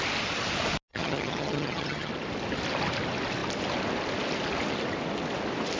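Steady wind blowing across the microphone, with the wash of small waves at the water's edge underneath. The sound drops out completely for an instant about half a second in.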